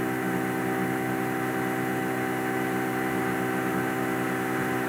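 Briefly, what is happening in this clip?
Steady electrical hum made of several fixed tones, unchanging throughout.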